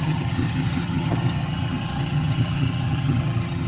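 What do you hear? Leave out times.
Small Honda four-stroke outboard motor running steadily at slow trolling speed.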